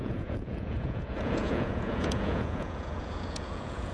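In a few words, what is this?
wind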